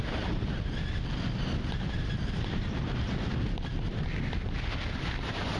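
Wind buffeting the microphone of a camera moving down a ski slope: a loud, steady rush that is heaviest in the low end.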